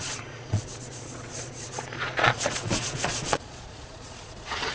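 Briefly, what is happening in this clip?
Sandpaper rubbed by hand over the painted steel side of a school bus, scuffing off old paint ahead of primer. It comes as quick back-and-forth scraping strokes in two bursts.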